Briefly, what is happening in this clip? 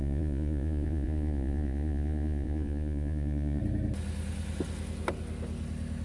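Pickup truck's engine idling steadily just after a cold start, its exhaust running close to dual black tailpipes.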